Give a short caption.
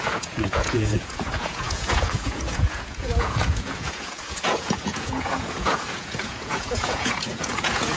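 A herd of African elephants walking closely around the microphone on a sandy track: scattered soft footfalls, scuffs and knocks, with low sounds underneath and quiet human voices.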